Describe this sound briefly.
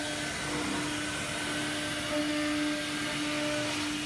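A CNC router's spindle running with a steady whine that dips briefly now and then, over a steady rushing noise of factory machinery.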